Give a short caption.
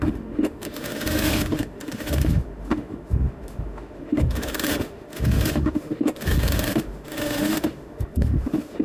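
Joyee industrial sewing machine stitching through thick towel fabric in short bursts, starting and stopping again and again as the fabric is guided.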